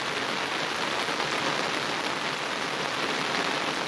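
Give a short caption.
Heavy rain falling steadily on waterlogged crop fields, an even, unbroken hiss.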